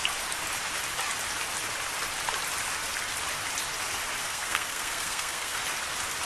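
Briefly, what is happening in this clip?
Steady rain with many scattered sharp drop ticks over an even hiss, unchanging throughout.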